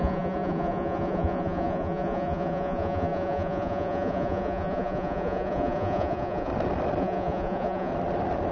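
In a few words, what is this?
motorcycle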